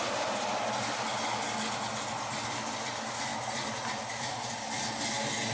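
1977 Camaro's newly fitted exhaust running at low speed as the car rolls along, easing off slightly, with a brief swell in level near the end.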